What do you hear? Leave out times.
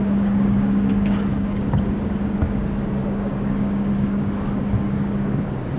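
A steady low hum holding one constant pitch over a bed of noise, with a few faint small knocks.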